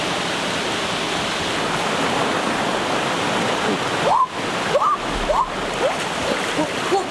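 Rushing water of a rocky forest stream. About four seconds in, a few rising whistle-like sweeps start, and near the end short pitched calls repeat about twice a second.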